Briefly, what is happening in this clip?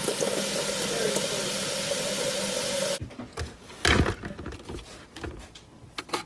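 Kitchen tap running into a stainless electric kettle as it fills.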